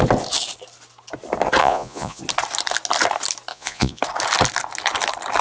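Cardboard trading-card hobby box being handled and opened: a run of short knocks, rustles and tearing of cardboard, with a brief lull about half a second in.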